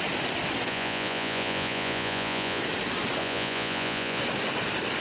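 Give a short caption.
Mountain stream rushing steadily over boulders and bedrock.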